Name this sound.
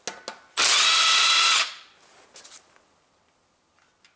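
impact driver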